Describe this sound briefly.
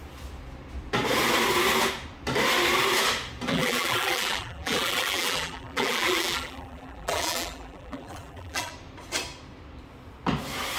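Steel drywall broad knife scraping as it spreads a coat of setting plaster across a drywall patch.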